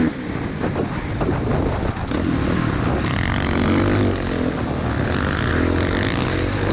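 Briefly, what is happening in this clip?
Dirt bike engine under hard riding, its pitch climbing with the revs and dropping back again and again as the throttle opens and closes.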